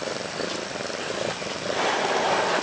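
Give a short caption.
Mother cat purring steadily while nursing her newborn kittens.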